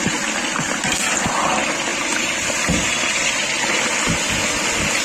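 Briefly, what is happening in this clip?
Chicken frying in hot oil in a large cauldron: a steady, even sizzle of bubbling fat, with a few short low thumps along the way.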